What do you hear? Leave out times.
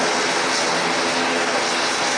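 ATR 72 turboprop engines (Pratt & Whitney Canada PW127) running at taxi power: a steady propeller drone with evenly pitched tones and a high turbine whine.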